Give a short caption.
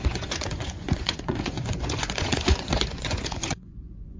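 Paper bag being opened and rustled by hand.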